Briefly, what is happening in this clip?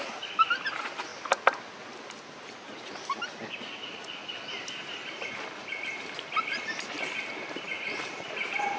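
Forest ambience: scattered short chirps over a steady high-pitched drone that fades and returns, with a few light clicks.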